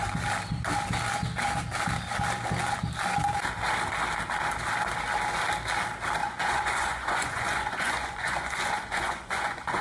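Wooden spatula stirring and tossing dry red chillies in a nonstick pan while they dry-roast: a dense run of irregular light clicks and scrapes. It cuts off suddenly near the end.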